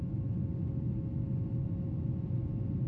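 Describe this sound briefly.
Cabin noise of a Boeing 737-800 climbing after takeoff: a steady roar of its CFM56-7B turbofan engines and airflow.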